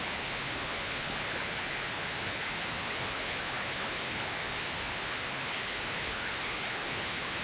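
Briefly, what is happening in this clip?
FlowRider surf simulator's pumped sheet of water rushing steadily up the wave as a bodyboarder rides it, a continuous loud rush of water.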